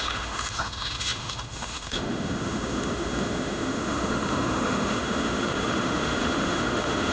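Gooseneck torch lighter clicking to light about one and a half seconds in, then its flame hissing steadily for about five and a half seconds before it shuts off abruptly near the end. A few faint rustles come before the click.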